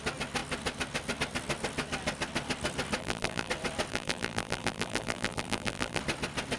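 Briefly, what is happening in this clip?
Steam traction engine working under load, belted to a dynamometer: its exhaust beats up the stack in a fast, perfectly even rhythm that holds steady.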